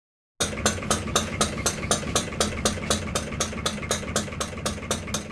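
A steady, even run of sharp clicks, about four a second, starting suddenly just under half a second in.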